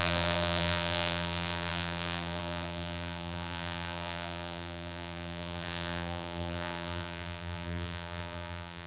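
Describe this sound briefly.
Diesel locomotives of a freight train running with a steady droning whine of several held tones.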